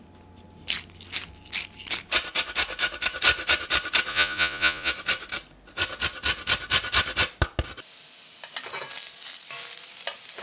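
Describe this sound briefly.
New potatoes frying in oil in an iron pan: a steady sizzle, with light clicks as metal tongs turn them.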